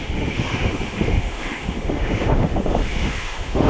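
Wind buffeting the microphone in irregular gusts, a low rumble over a steady hiss, with the strongest gust near the end.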